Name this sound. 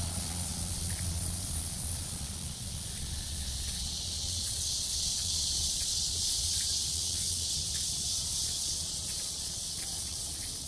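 insects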